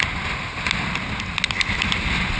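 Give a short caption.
Choppy hurricane-swell seawater sloshing and slapping against a waterproof action-camera housing held at the surface, with frequent sharp splash clicks over a steady wash of water and wind.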